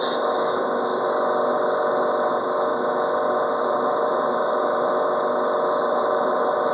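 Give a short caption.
Citadis Dualis electric tram-train running along the line, heard from the cab: a steady running noise with a several-toned whine.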